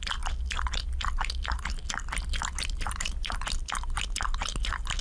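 Cat lapping water from a pet water fountain: a quick run of small wet clicks, about five laps a second.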